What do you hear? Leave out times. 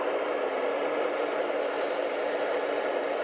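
Radio-controlled Liebherr hydraulic excavator's pump and motors whirring steadily as it digs mud and loads a dump truck, with a low hum underneath.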